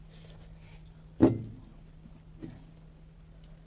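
A dull thump on a wooden table as a small glass bowl of curry is handled, with a softer knock about a second later. A steady low hum runs underneath.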